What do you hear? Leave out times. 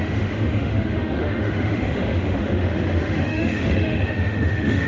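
Double-stack intermodal container train's well cars rolling past close by: steady wheel-on-rail rumble, with faint high wheel squeals coming and going.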